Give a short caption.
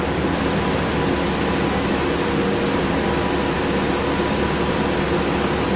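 Cabin noise of a New Flyer XN40 Xcelsior city bus under way, with the steady drone of its Cummins ISL-G inline-six natural-gas engine and a thin steady whine.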